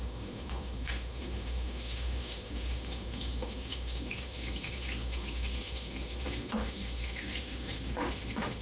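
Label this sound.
frying pan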